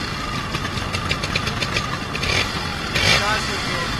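Trials motorcycle engine idling quietly, with a person's voice calling out about three seconds in.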